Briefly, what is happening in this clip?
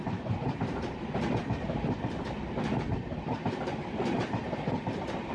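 Two passenger trains running side by side on adjacent tracks, heard from an open door of one: a steady rumble and rush of the passing LHB coaches, with a continuous clickety-clack of wheels over rail joints.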